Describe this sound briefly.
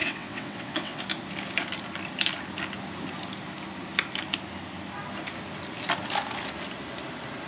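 Ice cubes and pieces of raw clam clinking and rattling against a plastic bowl and a stainless steel colander as they are handled and stirred with a spoon, in scattered clusters of sharp clicks. A steady low hum runs underneath.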